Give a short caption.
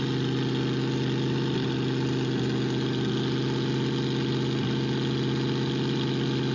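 Maserati 8CM's supercharged 3-litre straight-eight running stationary.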